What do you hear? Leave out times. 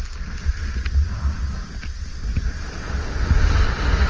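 Wind rumbling on the microphone while skiing, with skis hissing over snow and a few sharp knocks.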